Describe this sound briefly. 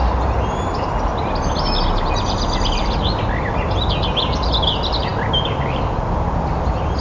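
Several songbirds singing in a garden: short high chirping phrases and quick trills, over a steady low background noise of the open air.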